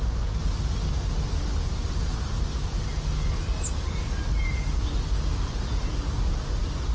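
Outdoor field-recording ambience: a steady low rumble with a few faint, short bird chirps about midway through.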